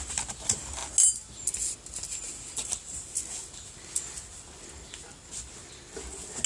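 Light handling clatter: scattered sharp clicks and knocks of small hard objects being picked up and moved, the loudest about half a second in.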